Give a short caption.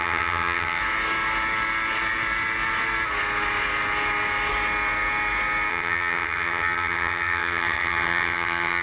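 BMW S1000RR superbike's inline-four engine at high revs.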